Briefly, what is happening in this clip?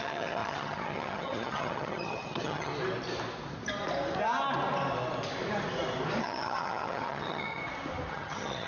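Table tennis balls clicking off bats and the table in scattered, irregular sharp ticks.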